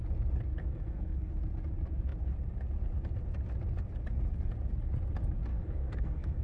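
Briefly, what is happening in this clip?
Car driving slowly, heard from inside the cabin: a steady low rumble of engine and tyres on brick paving, with scattered light clicks and rattles.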